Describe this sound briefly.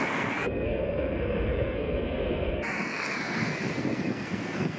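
Steady rushing noise of wind on the microphone over a river in flood.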